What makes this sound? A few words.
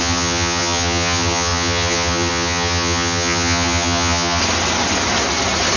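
shower spray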